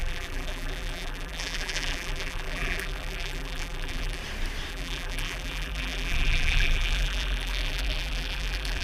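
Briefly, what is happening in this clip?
Wind rumbling steadily on the microphone during a ride up a detachable quad chairlift, with a few faint clicks.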